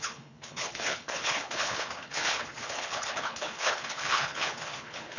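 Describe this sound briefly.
Aluminium foil crinkling and rustling irregularly as it is handled and folded around a fish.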